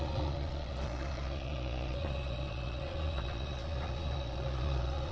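A heavy diesel engine running steadily at a constant speed, a low drone with a steady higher tone above it.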